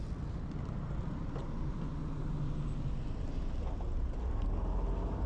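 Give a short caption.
Steady rumble of a bicycle ride, wind on the microphone and tyres rolling on the path.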